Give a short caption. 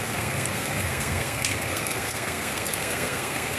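Steady rain falling, an even hiss, with a low uneven rumble underneath.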